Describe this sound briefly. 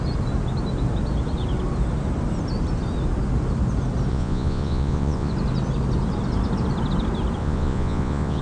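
Outdoor countryside ambience: birds calling and chirping in short, scattered bursts over a steady low rumble.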